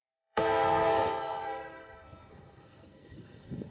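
Norfolk Southern GE Dash 9-44CW diesel locomotive's air horn sounding one loud chord, starting abruptly about half a second in and fading out by about two seconds. After it comes the low rumble of the locomotive working hard, sounding as if it is struggling to pull its freight train up the grade.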